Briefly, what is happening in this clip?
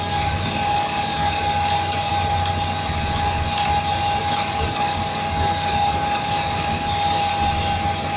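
Steady machine hum with a constant high-pitched whine, with a few faint clicks from turning the GPS unit's knob and pressing its buttons.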